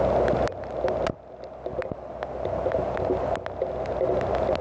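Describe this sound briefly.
Rain falling steadily, with drops ticking sharply close by. A car passes on the wet street.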